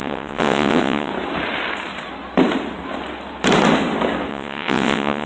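Aerial firework shells bursting overhead: four sharp booms at uneven intervals of one to two seconds, each dying away over about a second.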